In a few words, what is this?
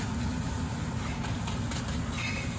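griddle cooking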